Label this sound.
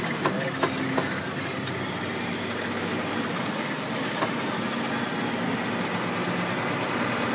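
vehicle interior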